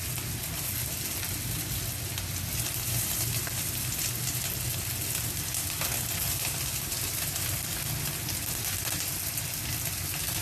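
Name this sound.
frying chicken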